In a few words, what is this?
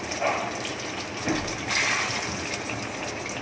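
food serving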